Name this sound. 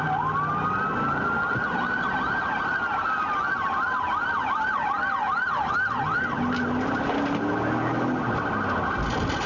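siren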